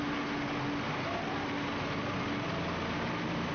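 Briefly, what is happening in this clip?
Subway snow thrower train's diesel engines running steadily under load as its blower throws snow off the tracks. A continuous heavy engine drone under a broad rushing hiss, with a faint steady whine higher up.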